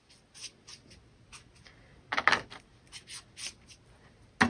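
Paintbrush brushing across watercolor paper in short, scratchy strokes. One louder stroke comes about halfway through and a sharp tap near the end.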